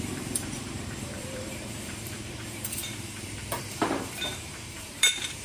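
Light metallic clinks and clicks of a Bajaj Pulsar 220F's clutch plates and pressure plate knocking together as the stacked clutch pack is handled. The clicks are scattered, bunching in the second half with the sharpest about five seconds in, over a low steady background hum.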